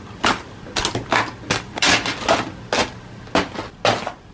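Plastic travel bottles and cosmetics clicking and knocking together as they are packed into a quilted makeup bag: about ten sharp, irregular clacks.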